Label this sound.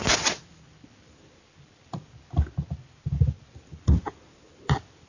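knocking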